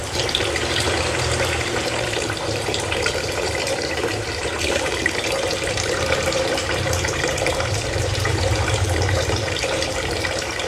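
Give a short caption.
Kitchen tap running steadily into a stainless steel sink while a stainless steel bowl is scrubbed with a soapy sponge, with faint clicks of the bowl being handled.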